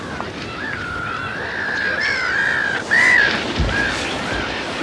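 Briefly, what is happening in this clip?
Birds calling over and over in short rising-and-falling chirps.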